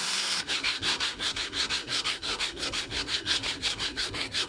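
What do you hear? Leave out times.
Angle grinder with a sanding disc grinding down a steel weld on a hammer.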